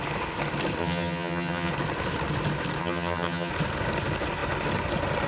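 Belt-driven meat grinder running steadily and grinding chicken feet. The drive hums underneath while the auger crushes the feet through the plate, with many small cracks and crunches of bone.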